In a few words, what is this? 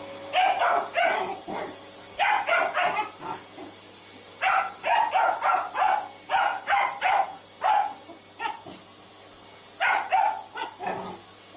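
dog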